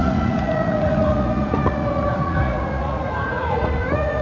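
Fire engine siren wailing on an emergency response, its pitch sliding slowly down and then jumping back up about three and a half seconds in.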